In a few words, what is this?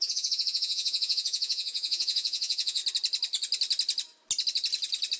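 songbird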